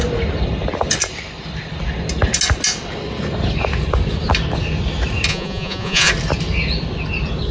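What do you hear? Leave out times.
Scattered light clicks and taps of small screws and a hand tool against a brake caliper cover as it is fitted and screwed in by hand, a few sharp ticks standing out over a low background.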